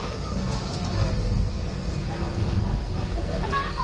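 Low rumble of a small electric race car driving close by on asphalt.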